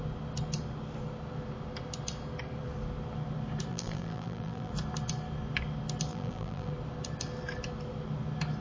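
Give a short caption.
Scattered clicks of a computer mouse and keyboard, many in quick pairs, over a steady low hum.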